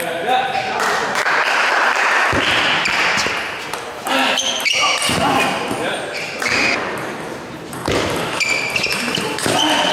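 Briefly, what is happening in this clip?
Table tennis rallies: the celluloid ball clicking off rubber bats and bouncing on the table in quick series of sharp clicks, with voices in the background.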